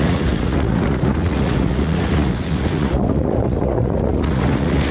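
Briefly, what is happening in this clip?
Wind buffeting the microphone on the deck of a passenger ferry under way, over the rush of sea water and a steady low hum from the ferry's engines.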